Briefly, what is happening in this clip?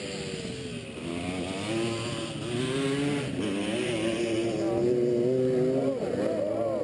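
Several dirt bike engines idling and revving in blips at a motocross start line, several pitches rising and falling over one another.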